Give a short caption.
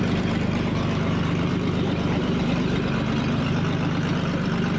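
1925 Hispano-Suiza H6C's straight-six engine running at low revs, a steady idle-like note.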